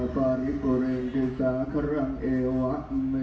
Soundscapes > Urban
Monk's Voice at Wat Arun, Bangkok, Thailand (Feb 23, 2019)
Field recording of a monk speaking softly at Wat Arun temple in Bangkok. Includes temple reverb and surrounding ambient noise.
Bangkok, Thailand, echo, human, spiritual, ambient, temple, Wat, voice, Arun, monk